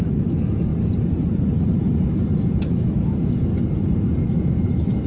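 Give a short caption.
Steady cabin noise of a Boeing 777-200ER in flight: an even low rumble of engines and airflow, with a few faint clicks.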